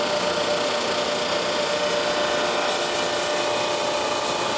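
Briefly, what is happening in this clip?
Pellenc Selectiv' Process Vision optical grape destemmer-sorter and its feed conveyor running.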